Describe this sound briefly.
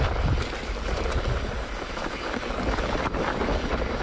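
A mountain bike ridden over rough ground: wind rumbling on the microphone, with a dense clatter of tyres and bike over the trail.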